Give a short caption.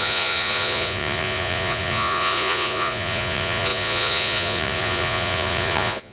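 Wood lathe running with a turning tool cutting a spinning wood blank: a steady motor hum under a loud scraping cut that breaks off briefly several times as the tool is lifted and re-engaged.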